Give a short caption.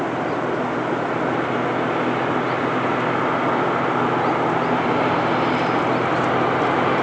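Diesel locomotive of a freight train approaching, its engine drone and running noise growing steadily louder.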